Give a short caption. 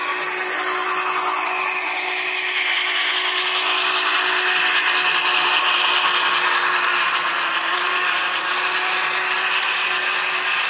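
HO-scale model train, an MTH Clinchfield Challenger steam locomotive with passenger cars, running past: a steady whirring of the motor and of wheels on the rails.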